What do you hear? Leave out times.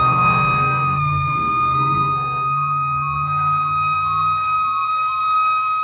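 Fire rescue truck responding with sirens.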